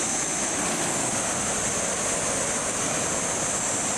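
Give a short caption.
White-water rapids of the Victoria Nile rushing in a loud, steady, unbroken wash of noise, with a steady high hiss above it.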